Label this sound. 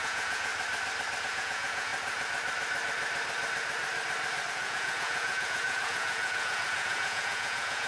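motorcycle engine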